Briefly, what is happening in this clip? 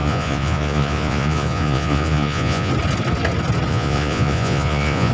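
Vehicle engine and road noise heard from inside the moving vehicle: a steady low running sound with a thin steady whine over it.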